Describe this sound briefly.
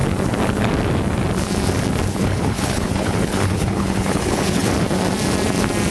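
Quadcopter's electric motors and propellers buzzing steadily in flight, heard from the camera it carries, with propeller wash and wind rushing over the microphone.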